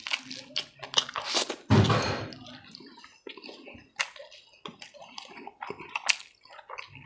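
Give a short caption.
Close-miked wet chewing and lip smacking as pork and rice are eaten by hand, with fingers squishing the rice on the plate. Many short, sharp wet clicks and smacks come in irregular runs.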